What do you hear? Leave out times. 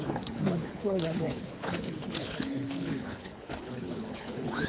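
Indistinct chatter of several people talking at once, with scattered small clicks.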